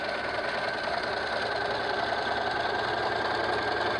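Electric sewing machine running steadily, stitching a quarter-inch seam through two layered squares of fabric, with a steady whine over the even run of stitches.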